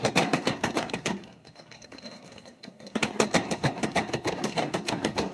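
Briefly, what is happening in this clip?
Popcorn kernels popping under the lid of a stainless steel pan, a dense rapid rattle of pops.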